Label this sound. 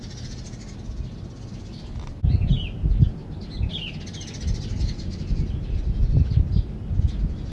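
bird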